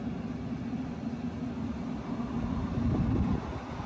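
Steady low electrical hum of an appliance running under heavy load off the inverter. A brief low rumble comes about three seconds in.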